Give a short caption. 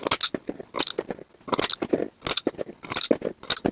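Steel head bolts and washers clinking against an aluminium cylinder head as they are dropped one by one into their bolt holes.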